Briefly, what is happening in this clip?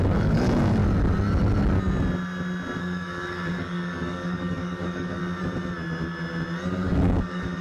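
Quadcopter's electric motors and propellers buzzing steadily, heard from the camera mounted on the drone.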